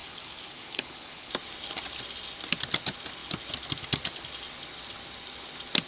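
Computer keyboard being typed on in two quick runs of faint key clicks, about two and a half seconds in and again about five and a half seconds in, over a steady background hiss.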